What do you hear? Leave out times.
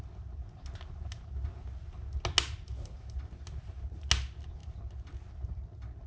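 Wood fire crackling in a cast-iron wood-burning stove behind its closed glass door: irregular small snaps and three louder pops, over a low steady rumble.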